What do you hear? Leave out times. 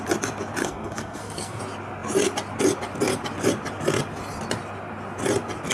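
Large tailor's shears cutting through folded cloth: the blades snip again and again at an uneven pace, with the fabric rasping as it is cut.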